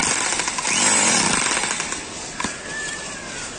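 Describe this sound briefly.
INGCO 1500 W electric rotary hammer run in short bursts, its chisel bit hammering into hard ground; each burst starts suddenly and fades as the motor winds down.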